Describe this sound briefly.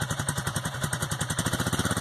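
Arctic Cat XR 700 XT ATV's single-cylinder engine running through a GSE Performance Trail Tamer baffled aftermarket muffler.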